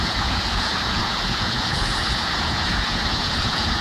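Wind buffeting the microphone, a steady, unbroken low rumble of outdoor air noise.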